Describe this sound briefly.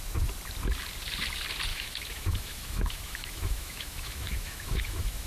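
Kayak being paddled.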